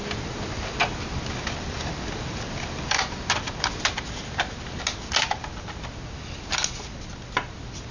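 Plastic model-kit parts clicking and tapping as a white sheet is pressed and worked into the tan plastic walls of a model building: scattered sharp clicks, busiest in the middle.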